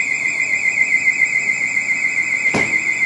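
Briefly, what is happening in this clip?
Station platform warning alarm.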